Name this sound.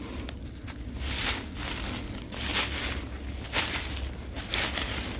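footsteps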